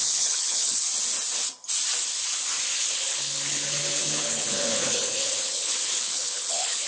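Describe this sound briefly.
Gravity-feed spray gun spraying paint with compressed air: a steady hiss, with a few brief breaks in the spray.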